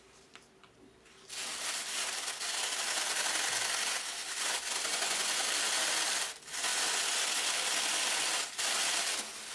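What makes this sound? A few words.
plastic bag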